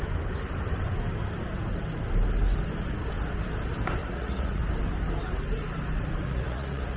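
City street traffic: a steady low rumble of passing vehicles. A short, sharp click sounds a little past halfway.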